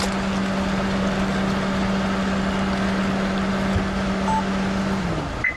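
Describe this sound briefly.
Vehicle passing slowly at close range over steady outdoor traffic noise.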